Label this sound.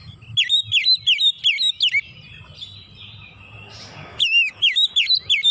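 magpie-robin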